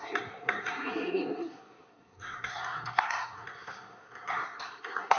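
Table tennis ball struck back and forth in a rally: a string of sharp, hollow clicks as it hits the rackets and bounces on the table.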